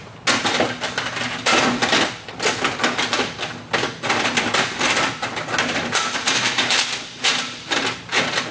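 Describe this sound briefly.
Rolling shutter curtain being fed over its axle and down the guide rails.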